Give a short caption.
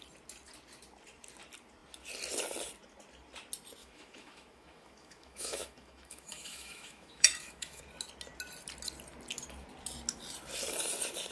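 Spicy instant noodles being slurped in short bursts, with a metal fork and spoon clinking and scraping against a ceramic bowl.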